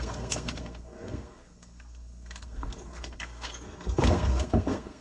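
Handling noise as a CAT control cable is plugged into the back of an Icom IC-7000 radio: scattered small clicks and rubbing of cable and connector over a steady low hum, then a louder cluster of knocks and clatter about four seconds in.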